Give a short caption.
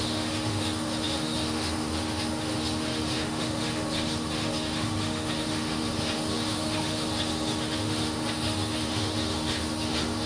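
Birds calling continuously in a wading-bird rookery, a dense, irregular chatter over a steady low hum.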